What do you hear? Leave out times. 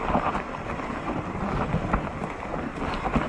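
Mountain bike riding down a rocky dirt singletrack: tyres rolling over loose dirt and stones.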